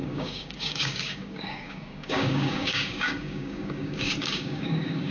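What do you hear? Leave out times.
Kitchen knife cutting a green bell pepper on a plastic cutting board: irregular sharp knocks of the blade against the board.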